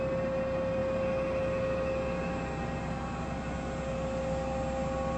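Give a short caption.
Ganesh CTL-618EVS precision lathe's spindle running at high speed under its variable-frequency-drive motor: a steady mechanical whine with several pitched tones over a running hum.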